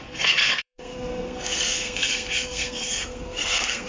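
Small wire whisk stirring thick, sticky chocolate brownie batter in a bowl, making repeated rubbing, scraping strokes against the bowl.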